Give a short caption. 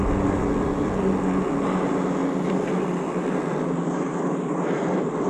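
Off-road vehicle engine running at fairly steady revs.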